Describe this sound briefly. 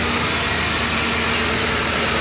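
Steady machinery running with a hiss, with a few knocks.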